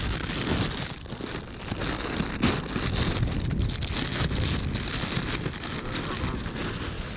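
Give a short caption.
Wind buffeting the camera microphone, a steady low rumble with a dense crackling rustle over it.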